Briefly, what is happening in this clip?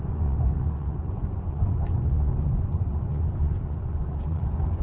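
Steady low rumble of a car driving on a paved road, heard from inside the cabin: engine and tyre noise at cruising speed.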